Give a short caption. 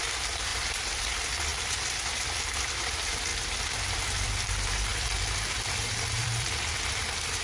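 Chicken wings frying in oil in a frying pan, a steady sizzle, with a few light clicks as the pieces are turned over with tongs.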